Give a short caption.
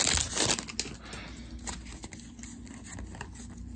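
A foil trading-card pack is torn open.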